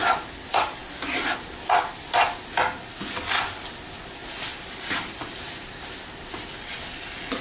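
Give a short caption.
Black ladle stirring and mashing thick rava kesari (semolina, ghee and freshly added sugar) in a speckled nonstick frying pan: irregular scrapes and soft knocks of the ladle against the pan. A low hiss comes from the pan between strokes.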